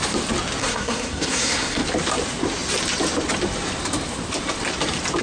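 Raccoons' feet and claws pattering and shuffling on a wooden deck, with light clicks and rustles. Near the end there is a short raccoon churr.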